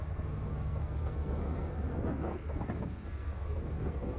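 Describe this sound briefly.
Honda Africa Twin adventure motorcycle engine running steadily, under heavy wind buffeting on the microphone.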